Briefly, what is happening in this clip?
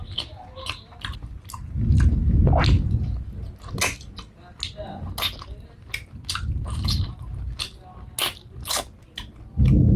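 Close-miked chewing of chicken and rice, with many sharp wet mouth clicks and smacks. Several loud low rumbles come and go.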